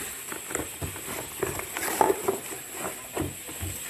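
Cardboard packaging of a power-drill box being handled: irregular rustles, scrapes and light knocks as the cardboard insert is lifted out and the cord and contents are pulled from the box.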